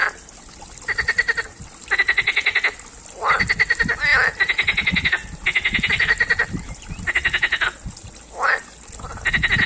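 Green frogs (European water frogs) calling in chorus: a run of rattling croaks, each half a second to a second long and made of rapid pulses, about one a second with short gaps between.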